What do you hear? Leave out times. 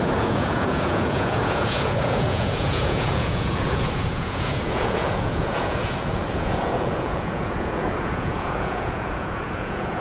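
Boeing 767 twin-engine jet airliner on final approach, its engines running at approach thrust with a steady roar and high whining fan tones.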